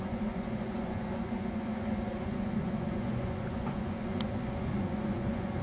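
Sapporo city tram's sasara bamboo-broom snowplow car running slowly, a steady low mechanical hum and rumble, with a single sharp click a little past halfway.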